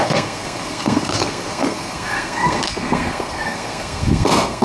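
Thin clear plastic lids being handled and pressed onto disposable plastic food containers: a series of crackles and clicks of flexing plastic.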